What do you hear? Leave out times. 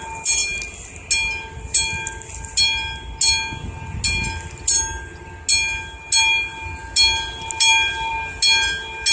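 Railway level-crossing warning bell ringing, a steady, evenly repeating series of ringing strikes. It signals that a train is approaching the crossing.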